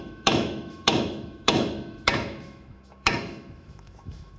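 Hammer striking a hand impact driver set in a T30 Torx screw: about five sharp metallic blows roughly every half second, with a longer pause before the last, each ringing briefly. The driver is being hammered to break loose a rusted, stuck brake rotor retaining screw.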